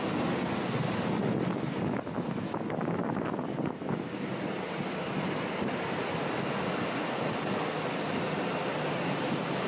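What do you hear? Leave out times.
Golf carts driving along a street: a steady motor hum with bursts of rattling and clatter several times over.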